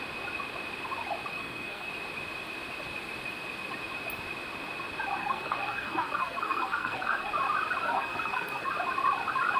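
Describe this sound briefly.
Heavy rain falling under a steady high-pitched tone.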